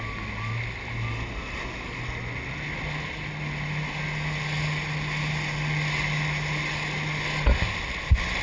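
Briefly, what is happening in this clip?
Jet ski engine running under way, with water rushing past the hull.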